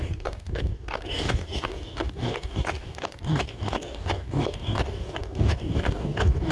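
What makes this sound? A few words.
footsteps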